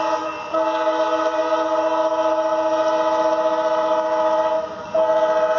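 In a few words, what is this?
train horn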